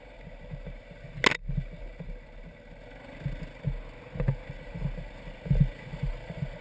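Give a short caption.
Dirt bike engine running as it is ridden over a rough dirt trail, heard from the rider's helmet, with many short low thumps.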